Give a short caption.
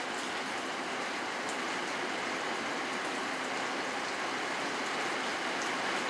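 Steady rain falling, an even hiss with a few faint drop ticks here and there.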